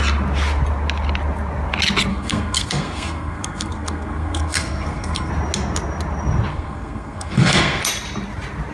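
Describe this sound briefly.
Metal clicks, scrapes and sharp knocks of hand tools working a retaining circlip off a transfer-case intermediate shaft held in a steel bench vise, coming irregularly with a few louder strikes.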